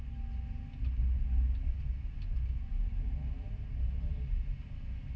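Doosan DX225 excavator's diesel engine and hydraulics running under load as the bucket is worked, heard from inside the cab as a steady low rumble with faint short whines now and then.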